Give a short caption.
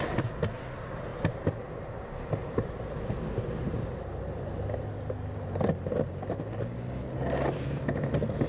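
Sector 9 skateboard wheels rolling on a concrete sidewalk: a steady rolling rumble broken by frequent sharp clacks as the wheels cross the joints in the pavement.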